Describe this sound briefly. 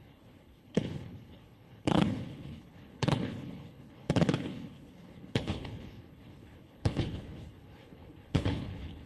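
Aerial firework shells bursting one after another.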